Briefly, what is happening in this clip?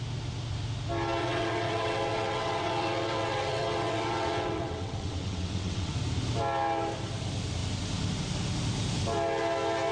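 Diesel locomotive horn on an approaching CSX GE CW44AC freight, sounding the grade-crossing signal.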